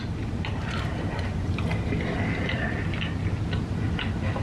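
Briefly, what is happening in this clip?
Close-miked chewing of crunchy tortilla-chip nachos: irregular crunches and wet mouth clicks.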